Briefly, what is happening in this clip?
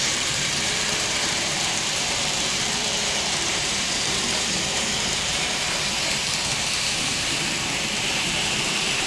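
N scale model train running around the track.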